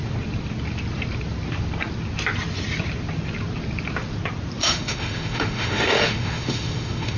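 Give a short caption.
Metal fork clicking and scraping against plastic takeout containers during a meal: a few sharp clicks.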